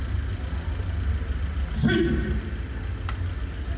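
A steady low rumble of outdoor street ambience, with one short shouted call about two seconds in.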